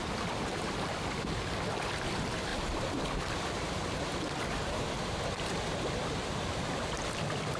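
Shallow gravelly stream running, with splashing and scattered small knocks as boots kick and roll the streambed gravel in front of a kick net.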